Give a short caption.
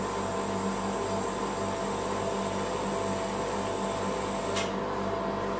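Steady hum of a rolled-ice-cream cold-plate machine's refrigeration unit.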